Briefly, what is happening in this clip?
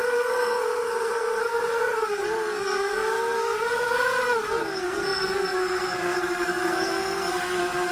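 Vortex FPV racing quadcopter's brushless motors and propellers on a 4S battery, heard from its onboard camera.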